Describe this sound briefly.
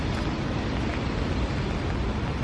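Steady outdoor city noise: a constant rumble of street traffic mixed with wind, with no distinct calls or events standing out.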